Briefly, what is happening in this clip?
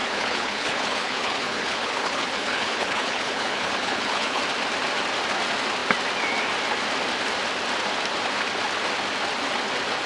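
Steady rain falling, an even hiss.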